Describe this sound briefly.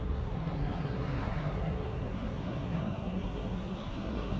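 Wind rushing over the microphone and road noise while riding a motorcycle on a road, with the engine droning underneath.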